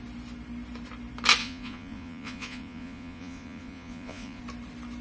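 A part of an IWI X95 rifle clicks sharply once as it is handled, about one and a half seconds in, followed by a few faint clicks, over a steady low hum.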